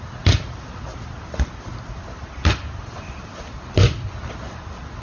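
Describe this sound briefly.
A ball bouncing.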